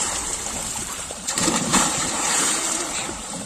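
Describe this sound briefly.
Sheep leaping from a bank into a pond and swimming, with repeated splashes and churning water.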